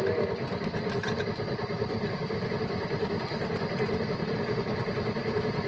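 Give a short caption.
Ride-on battery-powered miniature steam locomotive running along its track.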